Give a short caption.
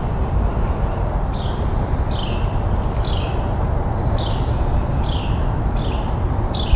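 Woodland insect chorus: a steady high-pitched drone.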